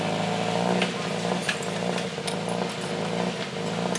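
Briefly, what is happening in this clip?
An engine running steadily at a low, even speed, with a few sharp clicks and knocks of hand tools on top.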